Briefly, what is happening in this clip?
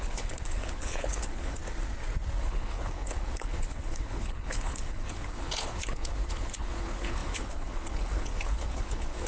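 Close-miked chewing and wet mouth clicks from eating soft steamed buns, with many short sharp clicks throughout over a steady low rumble.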